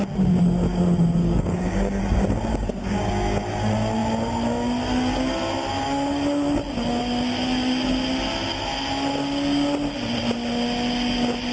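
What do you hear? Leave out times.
Honda Civic Type-R rally car's four-cylinder engine pulling hard on a stage, revs rising and falling with gear changes and lifts for corners.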